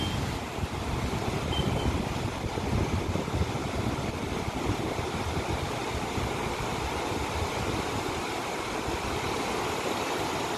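Steady rushing of the Tons River in flood, fast muddy water churning over and around boulders.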